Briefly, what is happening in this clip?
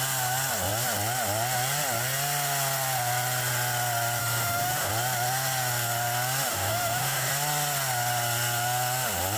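Petrol chainsaw cutting into a large tree trunk.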